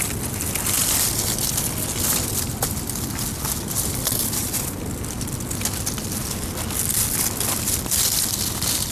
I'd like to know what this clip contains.
Soundscapes > Urban
leaves crunching
Recorded with Tascam DR-07X